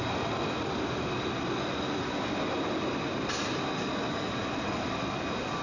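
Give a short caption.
Alstom Citadis 403 low-floor tram passing close by on street track: a steady rumble of motors and steel wheels on rail with a faint high whine.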